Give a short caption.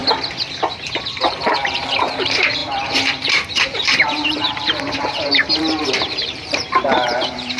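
Chickens clucking as they feed on scattered grain. Short low clucks are mixed with many quick high calls and scattered sharp clicks.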